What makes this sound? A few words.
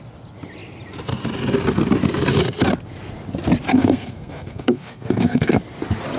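cardboard box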